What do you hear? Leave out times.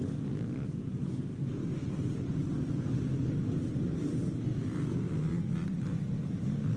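Several off-road motorcycle engines running and revving together in a dense, steady din.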